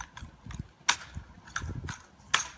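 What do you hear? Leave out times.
A drill rifle being caught, slapped and spun by hand in exhibition drill.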